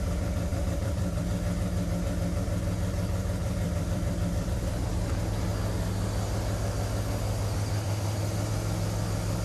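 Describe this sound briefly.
Supercharged 408 cubic-inch stroker V8 running steadily at a fast idle of about 2,000 rpm, on its first start-up after being installed in the car.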